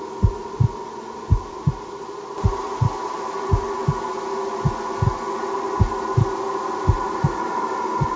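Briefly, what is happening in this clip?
Heartbeat sound.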